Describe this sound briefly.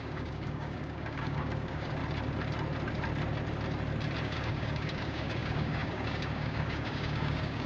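Hammer mill and its belt conveyor running, carrying crushed ore out of the mill. A steady low machine hum sits under a constant gritty rattle of crushed rock.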